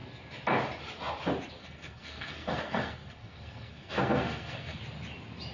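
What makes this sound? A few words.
knocking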